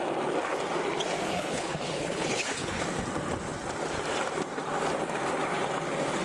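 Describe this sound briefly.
Skateboard wheels rolling loudly on concrete, with sharp clacks of the board popping ollies and landing.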